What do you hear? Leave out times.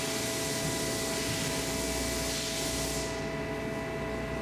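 Omax 60120 CNC waterjet cutting: a steady hiss of the high-pressure jet.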